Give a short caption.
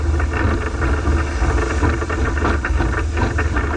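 Cab noise on the footplate of Peckett saddle-tank steam locomotive Ashington No.5 as it works along: a steady low rumble with constant rattling.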